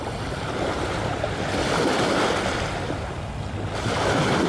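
Small waves washing onto a sandy lake beach, surging up about two seconds in and again near the end, with light wind rumbling on the microphone.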